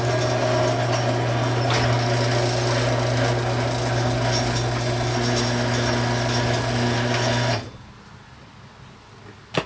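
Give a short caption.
Electric garage door opener running as the overhead door lifts.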